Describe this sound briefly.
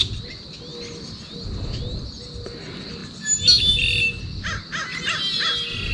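Birds calling in several short bursts.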